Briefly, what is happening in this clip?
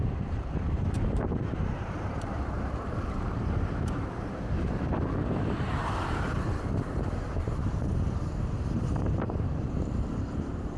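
Wind rumbling on the microphone of a camera riding on a moving bicycle, mixed with road noise.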